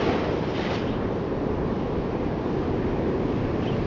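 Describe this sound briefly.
Ocean surf breaking and washing over the shallows, a steady rushing, with wind buffeting the microphone.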